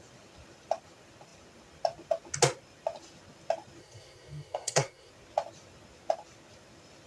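Computer mouse clicking: faint, short clicks at uneven intervals, about one a second, with two sharper, louder clicks near a third of the way in and about two-thirds in.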